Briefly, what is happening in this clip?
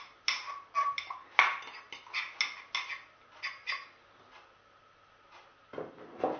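A fork and bowl clinking and scraping against a metal springform ring.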